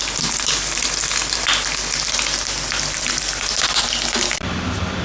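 Dense crackling with irregular sharp clicks over a hiss. It cuts off abruptly about four and a half seconds in, giving way to a low steady rumble.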